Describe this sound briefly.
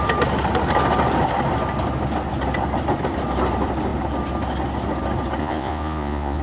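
Shantui crawler bulldozer's diesel engine running under load while steel tracks clatter as it pushes sand.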